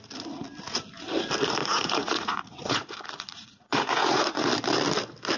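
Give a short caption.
Clear plastic wrapping and cardboard being torn open by hand on a parcel: irregular tearing, crinkling and rustling in uneven bursts, with a few short pauses.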